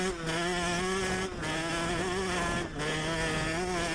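KTM 125 SX two-stroke single-cylinder motocross engine running hard as the bike is ridden, its pitch holding fairly steady with brief dips about half a second, a second and a half and three seconds in.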